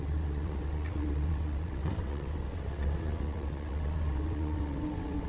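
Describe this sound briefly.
Grapple-crane recycling truck's diesel engine running steadily.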